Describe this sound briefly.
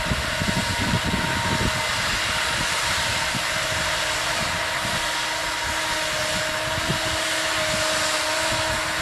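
New Holland T7.290 tractor's six-cylinder diesel engine running under load while pulling a Horsch Serto 12 SC seed drill through tilled soil, with a steady whine over the engine noise.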